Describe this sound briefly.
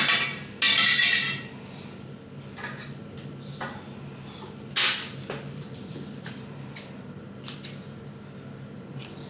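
Handling noises at a repair bench.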